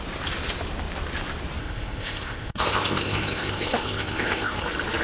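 A few soft footsteps through grass and brush, then, after a cut, water trickling and lapping in a plastic basin holding freshly gathered mountain snails.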